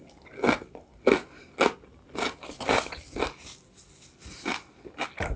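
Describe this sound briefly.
Crisp crunching and chewing of fresh cucumber in the mouth, in rapid irregular bites and chews.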